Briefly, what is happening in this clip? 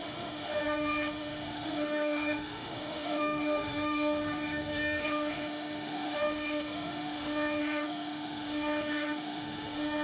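CNC router spindle whining steadily as its bit carves into a wooden door panel.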